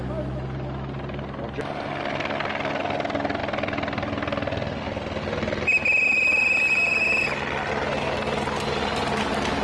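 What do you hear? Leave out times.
Helicopter rotor and engine drone overhead, blending into the engines of race-convoy cars and motorcycles passing on the road.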